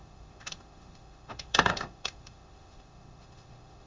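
Felt-tip markers being swapped: a few faint clicks, then a sharp cluster of clicks and knocks about two seconds in as a marker is capped and set down on the wooden desk and another is picked up and uncapped.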